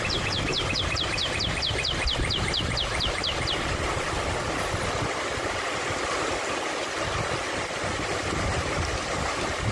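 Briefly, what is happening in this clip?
Small waves washing and lapping over a shallow sandy beach, a steady rush of water with a low, uneven rumble underneath.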